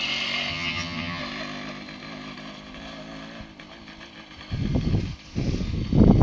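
Karpaty moped's small two-stroke engine running steadily, growing fainter as the moped rides away across the lot. About four and a half seconds in, loud wind buffets the microphone in gusts and drowns it out.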